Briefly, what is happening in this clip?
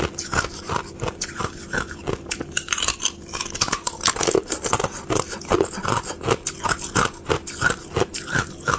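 Thin sheets of clear ice being bitten and chewed, a dense, continuous run of crisp cracks and crunches.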